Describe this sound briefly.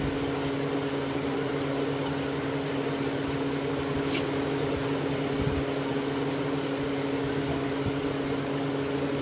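Steady low mechanical hum of a running motor, as from a room fan or appliance.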